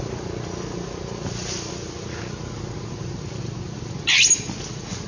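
A young long-tailed macaque gives one short, loud, high-pitched distress scream about four seconds in while an adult monkey attacks and bites it. Steady low background rumble underneath.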